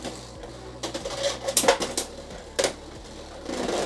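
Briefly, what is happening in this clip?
Two Beyblade X spinning tops clashing in a plastic stadium, one on a Gear Needle bit, with rapid clicking and clacking hits.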